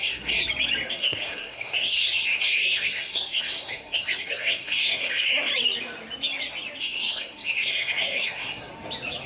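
Several caged red-whiskered bulbuls singing at once, a dense run of quick, overlapping chirped phrases with brief lulls.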